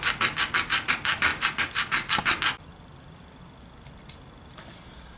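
Coping saw cutting through a plastic enclosure cover with quick, even strokes, about five or six a second, until the sawing stops about two seconds in.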